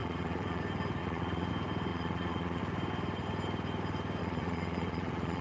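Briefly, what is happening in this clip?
Small gas engine of a Woodland Mills HM126 bandsaw sawmill running steadily at an even speed, not yet cutting.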